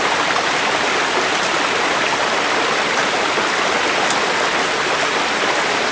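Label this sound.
stream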